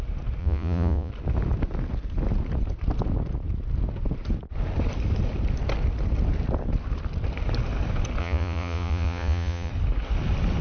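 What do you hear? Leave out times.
Strong wind buffeting the microphone, with a heavy low rumble and scattered sharp clicks and rattles from the mountain bike rolling over the trail.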